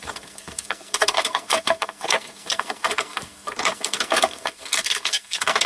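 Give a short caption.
Irregular clicks, taps and light scraping of a JG Aurora A5 3D printer's chassis lid and display panel being handled and worked into place.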